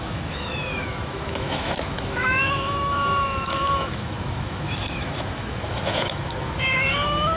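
Stray kittens meowing: two drawn-out, high meows, one about two and a half seconds in and one rising near the end, with a fainter falling call about half a second in. A few sharp clicks stand out between them, the loudest just before the first long meow.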